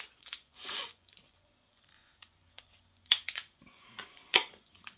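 Kitchen scissors snipping through a king crab leg's shell: sharp crunching clicks in a few quick snips, then a pause of about two seconds, then several more snips in the second half.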